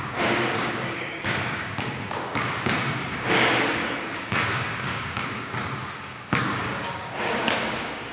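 A basketball being dribbled on a hard gym floor, a steady run of bounces about one or two a second, each echoing in the large hall.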